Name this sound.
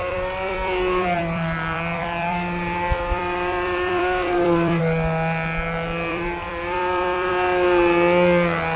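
model airplane engine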